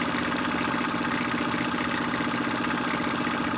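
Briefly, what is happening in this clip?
Fleischmann 125/2 toy stationary steam engine running smoothly at speed, driven by air through a hose rather than by steam, with a fast, even mechanical beat.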